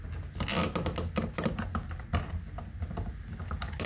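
Irregular clicks and taps of a 50-amp range receptacle's plastic body and metal mounting strap being handled while a stiff No. 8 copper wire is pushed and worked into its terminal hole, with a denser cluster of knocks a little under a second in.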